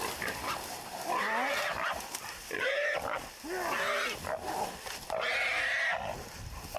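A hog held by catch dogs squealing loudly, about five long squeals in a row, some bending up and down in pitch.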